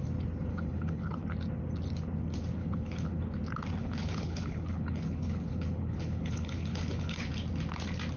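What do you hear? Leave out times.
Cat chewing dry kibble.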